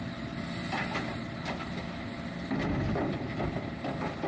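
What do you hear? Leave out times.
Hitachi Zaxis 210F excavator's diesel engine running steadily as it works.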